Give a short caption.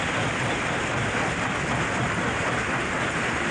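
Stone-crushing plant machinery running: broken rock rattling along a belt conveyor and a vibrating feeder, with the machines' mechanical running noise, a dense, continuous clatter.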